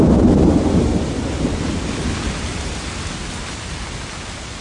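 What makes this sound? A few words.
thunder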